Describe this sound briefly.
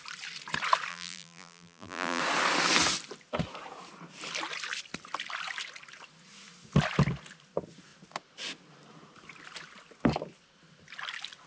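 Solo Old Town Pack canoe being loaded and put in the water: irregular knocks of gear and paddle against the hull, with water splashing.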